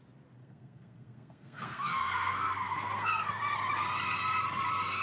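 Car running quietly, heard from inside the cabin, then about one and a half seconds in its tyres break into a loud, steady squeal as the car slides sideways in a drift.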